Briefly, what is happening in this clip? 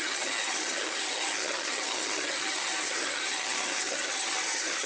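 Electric hand mixer running steadily at high speed, its beaters churning butter and sugar while creaming them for a cake batter.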